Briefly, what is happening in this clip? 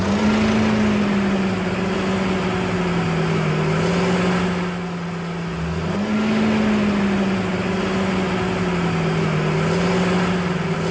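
Tractor engine running steadily with a low hum.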